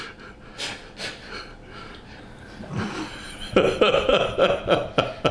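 Stifled laughter: breathy snorts and gasps, breaking into louder voiced laughter about three and a half seconds in.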